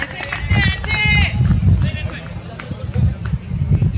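Wind buffeting the microphone in a constant low rumble, with short high-pitched shouted calls from players on the field about a second in.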